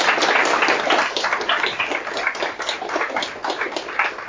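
Audience applauding, loudest at first and thinning out toward the end.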